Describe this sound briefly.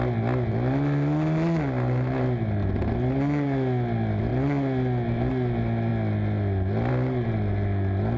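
Off-road single-cylinder engine running hard on a dirt trail, its pitch rising and falling continuously with throttle and gear changes.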